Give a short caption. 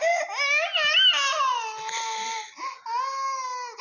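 A baby fussing and crying in a high voice, with long wavering wails that rise and fall.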